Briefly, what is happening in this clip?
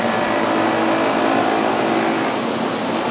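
A Keihan 6000 series electric commuter train pulling in and slowing to a stop at the platform, with steady rail rumble.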